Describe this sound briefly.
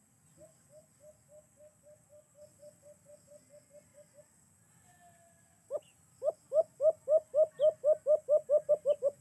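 Dove calling in two phrases.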